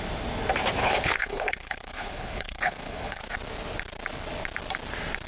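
A burst of rustling and clicking about half a second in, then about seven sharp single clicks at irregular intervals.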